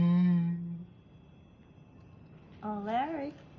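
A man's voice holding one long, steady, tuneless note, his attempt at singing, which stops about half a second in. A short vocal sound with a rising-then-falling pitch follows about two and a half seconds in.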